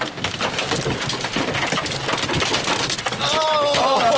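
Large hail pelting a vehicle's windshield and body, heard from inside the cabin as a dense, continuous clatter of impacts mixed with heavy rain. About three seconds in a wavering pitched sound rises over the clatter.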